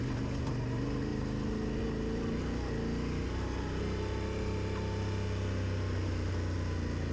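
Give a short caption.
Yamaha Ténéré 700's parallel-twin engine running as the bike rides along.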